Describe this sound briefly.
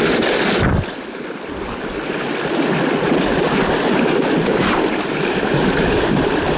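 Fast river rapids rushing and splashing close by, a steady white-water rush with a few low thumps.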